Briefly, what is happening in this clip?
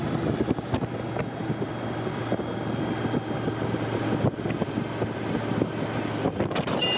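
Cruiser motorcycle engine running while riding along, with wind buffeting the microphone.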